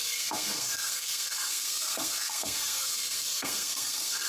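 A kitchen knife slicing onion on a wooden cutting board, four sharp cuts at uneven intervals. Under them runs a steady sizzle, which fits onions frying in olive oil in the pot.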